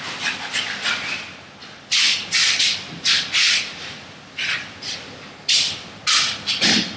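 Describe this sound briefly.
Paintbrush strokes scrubbing across a large stretched canvas. It is a dense run of short, hissing rubs with brief pauses between them.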